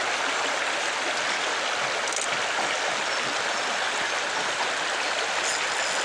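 Steady rush of river water running over a rocky riffle, with one brief click a little over two seconds in.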